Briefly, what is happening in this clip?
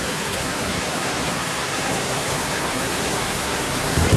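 Heavy rain pouring down on pavement and parked cars, a steady hiss.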